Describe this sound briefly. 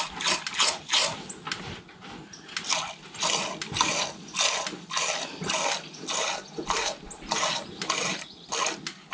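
Hand milking a mini Jersey cow.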